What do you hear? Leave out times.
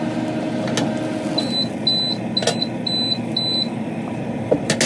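A microwave oven hums steadily.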